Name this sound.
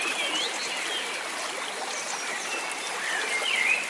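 bird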